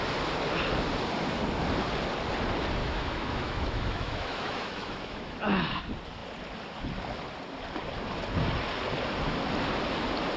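Ocean surf breaking and washing over the rocks in a steady rush of foaming water, with wind on the microphone. A brief louder sound cuts through about five and a half seconds in.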